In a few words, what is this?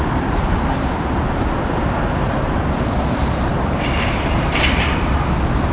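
traffic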